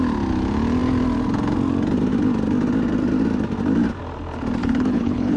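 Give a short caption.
Dirt bike engine being ridden along a rough trail.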